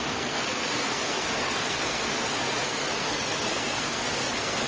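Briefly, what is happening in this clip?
Small woodland waterfall pouring over rocks into a pool: a steady, unbroken rush of falling water.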